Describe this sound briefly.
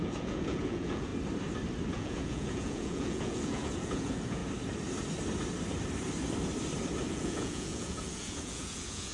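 Steam train running.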